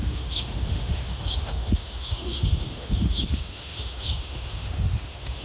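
A small bird chirping over and over, each chirp a single short note falling in pitch, coming roughly once a second, over low rustling and a few soft low sounds.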